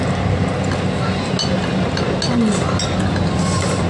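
A metal fork clinking against a bowl three times, over a steady low background hum.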